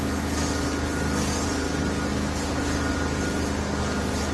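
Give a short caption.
Carpet-cleaning extraction machine running steadily: a constant engine-like drone with a faint high whine.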